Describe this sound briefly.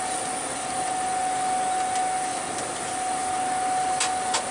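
Cab noise of an Alstom Coradia Meridian ETR425 electric multiple unit running along the track: a steady rolling noise with one constant whine.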